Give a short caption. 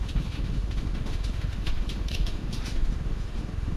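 Handling and walking noise picked up by a head-mounted camera.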